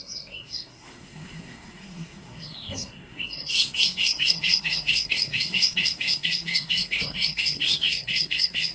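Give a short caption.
Domestic canary singing.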